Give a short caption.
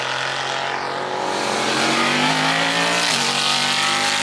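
Racing car engines accelerating hard through the gears as cars pass on track.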